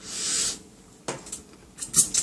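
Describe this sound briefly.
A person slurping ramen noodles off a fork.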